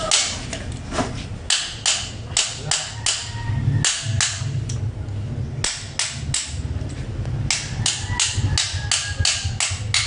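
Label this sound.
hand tool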